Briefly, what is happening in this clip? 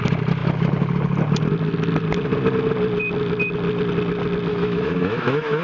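Snowmobile engine running steadily at close range.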